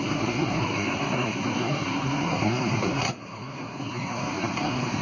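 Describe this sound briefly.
Steady rushing noise of a car wash tunnel's machinery heard from inside the car's cabin.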